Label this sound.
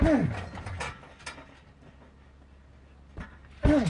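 punching bag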